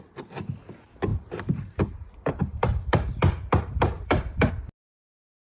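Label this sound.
hammer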